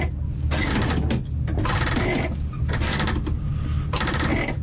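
A motor running with a steady low hum, with irregular bursts of rapid rattling clicks on top.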